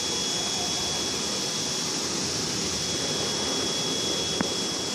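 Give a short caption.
Dog grooming blow dryer running steadily, drying a poodle puppy's coat. It makes a loud rush of air with a thin high whine over it.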